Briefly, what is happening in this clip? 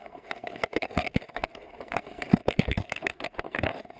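Rustling, scraping and many small clicks from a camera strapped to a husky as the dog moves through grass and leafy brush beside a chain-link fence. The noise comes and goes in waves as the dog moves and pauses.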